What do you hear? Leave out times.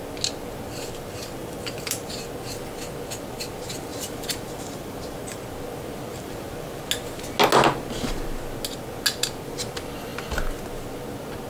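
Small RC car parts and a screwdriver handled and set down: faint scattered ticks.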